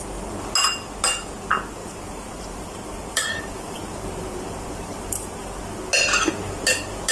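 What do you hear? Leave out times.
Metal spoon clinking against a ceramic plate and a glass bowl while eating.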